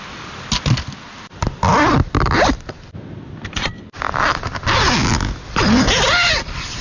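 A tent zipper being pulled in a run of short, scratchy strokes, with a few sharp clicks in between, as the tent is zipped closed.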